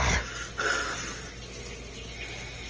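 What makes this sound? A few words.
woman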